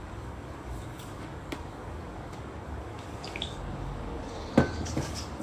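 Steady low background hum, with a few faint high chirps in the middle and one sharp click about five seconds in.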